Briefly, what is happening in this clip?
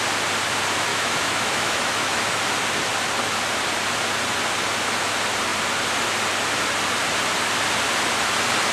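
Electric fans running.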